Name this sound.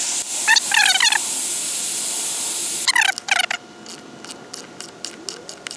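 gas torch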